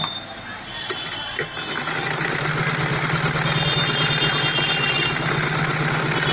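Usha domestic sewing machine starting up about one and a half seconds in after a couple of sharp clicks, then running steadily as it stitches cloth with its upper thread tension loosened, the setting that gives loose stitches.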